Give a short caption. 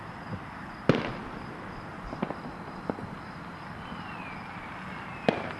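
Distant fireworks going off.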